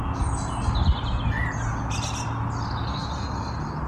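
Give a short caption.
A chorus of small songbirds chirping and twittering in many short, overlapping calls.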